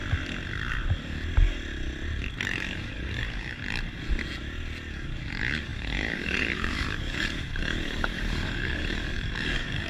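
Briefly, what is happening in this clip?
Dirt bike engine heard from a camera on a moving bike, revving up and down as it rides the track. Occasional knocks come through.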